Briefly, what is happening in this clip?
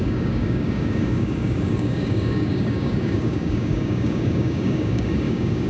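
Cabin noise of a Boeing 737-800 on its takeoff roll: the CFM56 turbofans at takeoff thrust make a steady, loud, deep rumble.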